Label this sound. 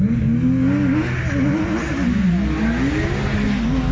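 race car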